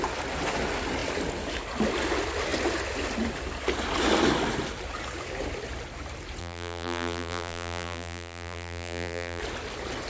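Small sea waves sloshing and lapping around shoreline rocks, with a louder surge about three and a half seconds in.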